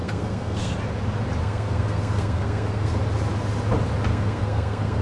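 Steady low mechanical hum with a noisy background and a few faint clicks.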